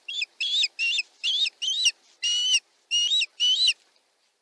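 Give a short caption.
Osprey calling.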